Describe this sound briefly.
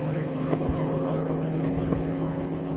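Race cars on an introductory lap driving past at moderate speed, their engines droning steadily.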